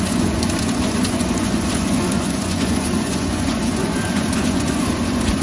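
Sliced water bamboo shoots sizzling and bubbling steadily in oil and cooking liquid in a wok: a dense, even crackle.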